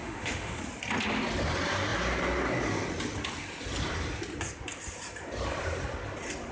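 Machinery noise from a melamine board laminating line. About half a second in, a sudden loud rush of noise starts and fades over the next two seconds, with scattered knocks and clicks.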